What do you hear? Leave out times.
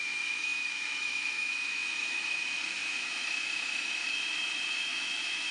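Electric countertop food processor running at speed, puréeing chickpeas, garlic, lemon juice and water into hummus: a loud, steady high motor whine over the churning of the mix.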